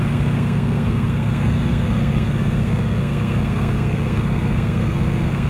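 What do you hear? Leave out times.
De Havilland Canada Beaver floatplane's engine and propeller droning steadily in level cruise flight, with airflow rushing past the airframe.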